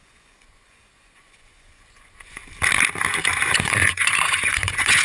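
Leaves and branches rustling and crackling loudly against the camera as a climber pushes down through a tree, starting about two and a half seconds in. A short thump near the end as he lands on the ground.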